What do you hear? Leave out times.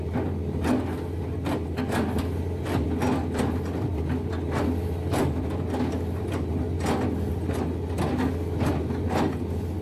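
Hydraulic excavator's diesel engine running steadily under load while its knife bucket chops into a felled oil palm trunk, slicing it into discs.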